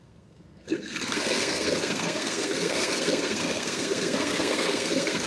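Water rushing out of a glass model tank through its penstock pipes and opened drain valves, starting suddenly a little over half a second in and then running steadily.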